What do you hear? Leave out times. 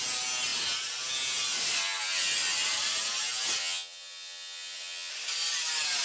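Electric angle grinder with a cut-off wheel cutting through a sheet-steel truck fender, its motor pitch wavering up and down as it loads under the cut.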